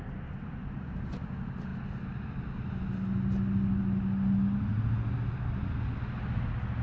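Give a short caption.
Road traffic: a vehicle driving past on a nearby road, a steady tyre and engine rumble.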